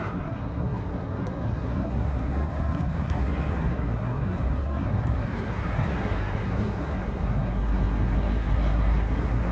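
Steady outdoor rumble and hiss, its low rumble swelling over the last few seconds.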